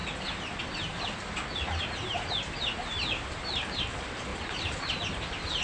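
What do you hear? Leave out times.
Chicks peeping continuously, many short falling chirps overlapping one another. There are a few sharp clinks of spoons on plates.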